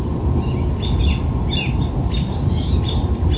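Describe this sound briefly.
A chorus of small songbirds chirping and calling in short, overlapping notes throughout, faint and over a steady low background rumble.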